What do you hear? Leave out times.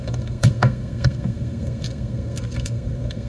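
Sharp clicks and light taps of a metal hard-drive caddy being handled and seated in a MacBook Pro's optical-drive bay.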